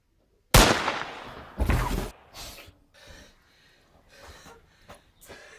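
A sudden loud bang that fades slowly, followed about a second later by a second heavy burst, then softer scattered rustling as a blanket is pushed about.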